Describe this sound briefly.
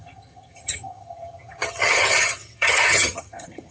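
Sheet-metal parts of an electric grass chopper being handled.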